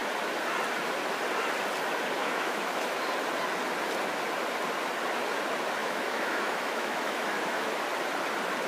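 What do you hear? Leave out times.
Shallow river flowing over stones and around a line of stepping stones: a steady, even rushing of water.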